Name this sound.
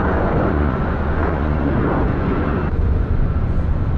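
traffic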